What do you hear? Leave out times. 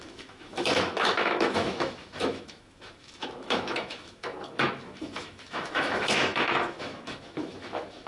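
Table football play: sharp clacks and thuds of the ball struck by the plastic men and of the rods knocking against the table, coming in irregular flurries with rattling in between.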